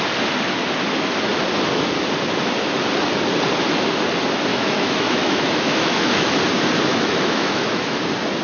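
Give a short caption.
Sea waves washing ashore.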